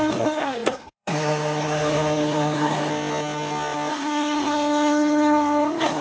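Small 11.1 V brushless electric motor and propeller of an RC hovercraft running with a steady whine. About half a second in, the pitch sags and the sound cuts out for a moment, then it picks up again and holds steady, with a brief dip and click near the end.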